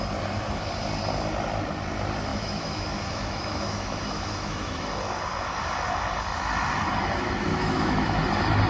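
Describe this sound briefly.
De Havilland Canada DHC-6 Twin Otter floatplane's two turboprop engines running steadily as it taxis on the water, propellers turning.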